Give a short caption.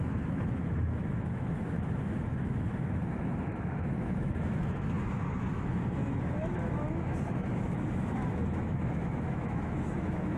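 Steady low rumble of road and wind noise inside a car cabin while driving at highway speed.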